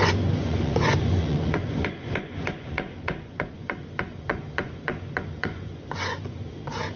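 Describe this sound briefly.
Knife slicing mushrooms on a plastic chopping board.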